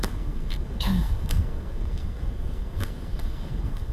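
Tarot cards being dealt and laid down on a cloth, a handful of separate soft clicks and taps of card on card and table, over a steady low rumble.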